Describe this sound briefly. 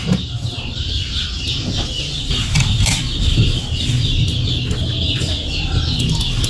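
Light clicks and taps of small metal and circuit-board parts being handled and fitted by hand on a tabletop, over a steady background hiss.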